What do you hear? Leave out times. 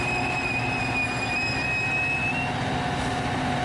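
Metra bilevel commuter train passing, with a steady rumble of wheels on rail and the low hum of the diesel locomotive pushing at the rear.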